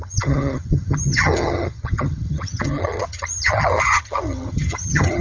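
Eurasian red squirrels squealing: a series of short, falling, whiny calls about once a second, given in a dominance standoff between two squirrels, with faint scrabbling of claws on wood beneath.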